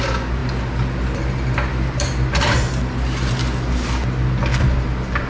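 A car being raised on a floor jack: sharp metallic clicks and clanks from the jack and its handle, loudest at the start and about two seconds in, over a steady low hum.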